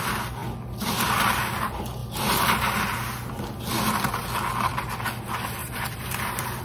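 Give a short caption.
Ritz crackers crushed by hand in a bowl.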